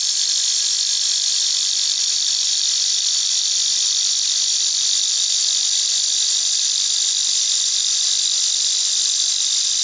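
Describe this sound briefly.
ProtoTRAK milling machine's spindle drive spinning a 6-inch three-jaw chuck with a steady, high-pitched whine of several tones.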